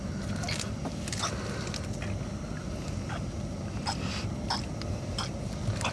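Monofilament gill net rustling and crackling as a fish is worked free of the mesh by gloved hands: scattered short clicks and crinkles. A steady low hum runs underneath.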